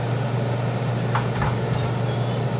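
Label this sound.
frying pan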